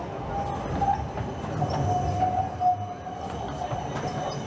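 Siemens Combino low-floor electric tram passing close by at low speed on street track: a steady running rumble of the wheels on the rails, with a wavering squeal-like tone that fades in and out over it and a few light clicks.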